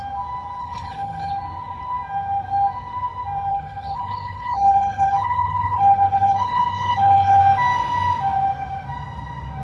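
Japanese ambulance's two-tone hi-lo siren, alternating between two pitches about once a second. It grows louder around the middle as the vehicle comes close, then fades near the end.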